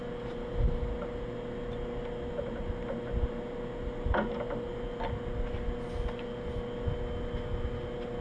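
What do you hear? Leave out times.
Steady machine-shop hum with one constant mid-pitched tone, broken by a few sharp metallic clicks and knocks.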